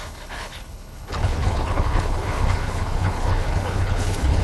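Car being driven, heard from inside the cabin: a steady low engine and road rumble that cuts in suddenly about a second in.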